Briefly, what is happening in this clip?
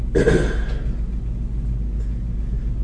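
Steady low rumble of a lampworking bench burner flame running.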